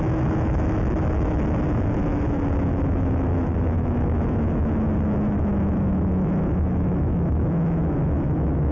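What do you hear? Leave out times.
Snowmobile engine running while riding.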